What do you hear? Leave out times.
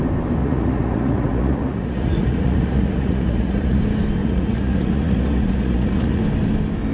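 Cabin noise of an Airbus A321 on final approach, heard from a window seat by the wing: a steady rush of airflow and jet engine noise.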